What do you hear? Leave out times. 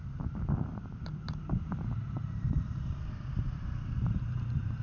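Riding noise picked up by a helmet-mounted action camera on a moving bicycle: a steady low rumble of wind on the microphone and tyres on the road, with scattered small clicks and rattles.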